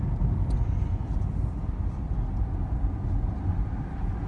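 Steady low rumble of tyre and engine noise inside a Jeep Grand Cherokee's cabin, driving along a road at moderate speed.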